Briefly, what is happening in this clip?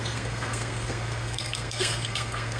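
Chopsticks clicking and scraping against a porcelain rice bowl in short, scattered taps, with close-up chewing, over a steady low hum.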